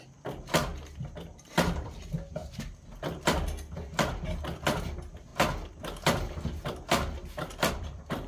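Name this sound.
motorcycle drivetrain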